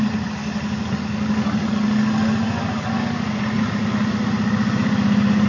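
WWII-era amphibious tank's engine running steadily as the vehicle moves through the water, a loud, even drone with a strong low hum that grows a little louder toward the end.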